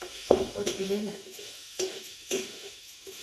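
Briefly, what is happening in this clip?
Metal spatula stirring and scraping potatoes frying with spices in a steel pan, with a steady sizzle and irregular clinks and scrapes against the pan.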